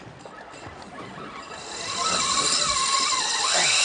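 Spinning reel's drag screaming as a hooked yellowfin tuna strips line off it. The steady high buzz starts about halfway through and gets loud.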